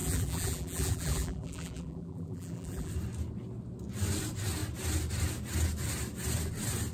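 Paint roller rolling wet paint back and forth over a cabinet panel, in quick regular strokes about two to three a second, with a couple of brief pauses.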